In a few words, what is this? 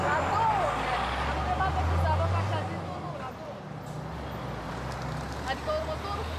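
bus engine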